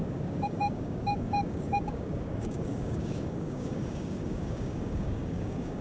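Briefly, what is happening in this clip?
Strong wind buffeting the microphone.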